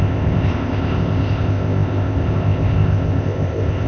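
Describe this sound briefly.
New York City subway train running on the elevated tracks: a steady rumble.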